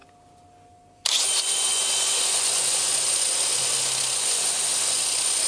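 Cordless drill spinning a conical abrasive bit against the top edge of a cylinder bore, starting about a second in and running steadily: a loud grinding hiss with a thin high whine. It is cutting the chamfer that eases the piston rings into the bore.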